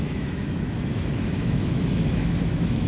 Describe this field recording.
Recorded with a pair of DPA 4060s and a Marantz PMD661